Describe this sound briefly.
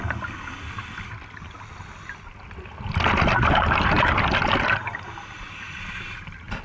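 Scuba diver breathing through a regulator underwater.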